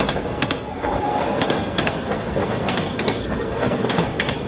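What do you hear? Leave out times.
A train's cars rolling past, wheels clacking rapidly and irregularly over rail joints over a steady rumble.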